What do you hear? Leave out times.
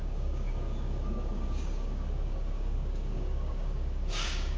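Road traffic running past with a steady low rumble.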